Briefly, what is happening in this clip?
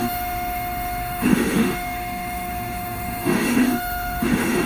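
Sirona CEREC MC XL dental milling unit milling a ceramic block: a steady high motor whine.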